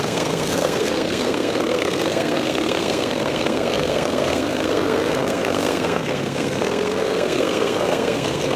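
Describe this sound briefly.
Motocross bike engine running hard and steady, close to an on-board camera, with other dirt bikes racing alongside in a pack.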